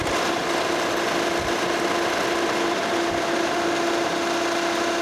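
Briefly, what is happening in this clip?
Metal lathe running under a facing cut across a flame-cut plate: a steady hum from the spindle drive with the hiss of the tool cutting the face.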